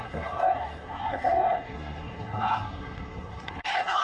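Spectators' voices talking and calling out near the microphone, over a low steady rumble. The sound breaks off abruptly just before the end.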